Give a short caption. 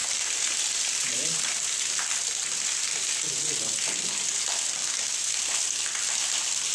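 Water running and dripping down cave rock: a steady splashing hiss with scattered drip sounds throughout.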